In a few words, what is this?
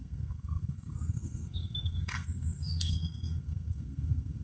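bird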